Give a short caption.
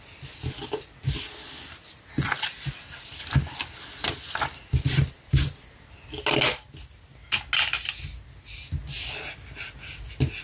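Paper rustling and rubbing as fingers press a planner sticker down and handle sticker sheets and pages. The sounds come in short, irregular scrapes.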